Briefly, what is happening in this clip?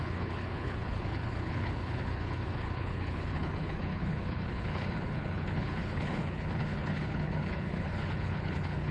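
Predator 420cc 13 hp single-cylinder engine of a longtail mud motor running steadily, driving a jon boat.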